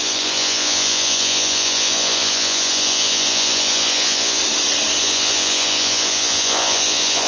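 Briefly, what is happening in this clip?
Beer bottling line running: a steady hiss over a constant machine hum.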